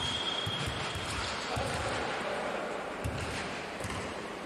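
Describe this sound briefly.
A basketball being dribbled on an indoor court.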